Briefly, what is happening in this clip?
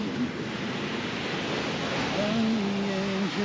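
Heavy North Sea surf breaking and washing up a sand beach, swelling and fading as each wave comes in, with gale-force wind buffeting the microphone.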